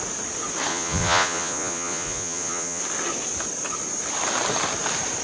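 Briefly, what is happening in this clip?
Steady high-pitched chorus of forest insects.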